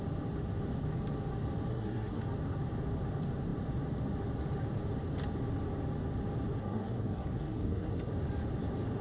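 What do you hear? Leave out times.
Airliner cabin noise in flight: a loud, steady roar of the engines and rushing air, with a faint steady hum running through it.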